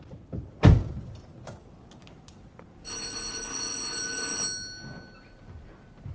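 Electric doorbell ringing continuously for just under two seconds, then stopping. About half a second in there is a single heavy thud.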